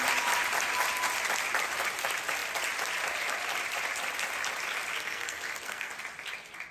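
Audience applauding, many hands clapping, tapering off and dying away near the end.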